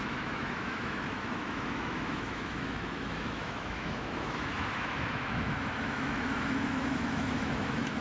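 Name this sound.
ambulance siren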